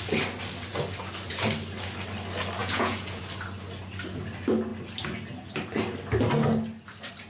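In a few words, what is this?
shower water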